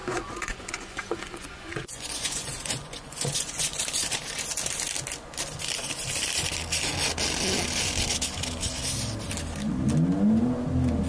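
Long paper receipt being handled and shaken open, crinkling and rustling in quick, uneven bursts.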